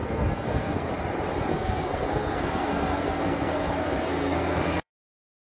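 Kubota DC35 combine harvester running, a steady dense machine noise that cuts off suddenly about four and a half seconds in.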